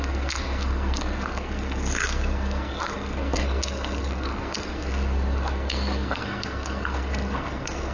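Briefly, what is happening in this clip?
Close-miked eating of mutton curry by hand: chewing and biting, with many short sharp mouth clicks scattered throughout, over a steady low hum.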